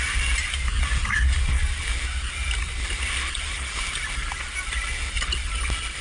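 Low steady rumble with a few light clicks and knocks as parts are handled in a jet ski's engine bay.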